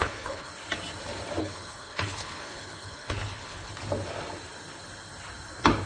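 Wooden spatula stirring diced vegetables in a metal pot, knocking against the pot's side six times at uneven intervals of about a second, with the loudest knock near the end.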